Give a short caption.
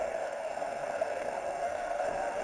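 Steady hiss of a radio receiver's noise while listening for moonbounce echoes, held in a narrow band like noise through a narrow filter.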